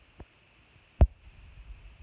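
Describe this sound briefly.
Irregular sharp knocks and thumps, more than a dozen, over a steady hiss.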